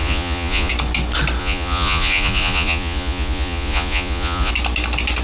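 Typing on a computer keyboard: a run of irregular key clicks as a terminal command is entered, over a steady low hum.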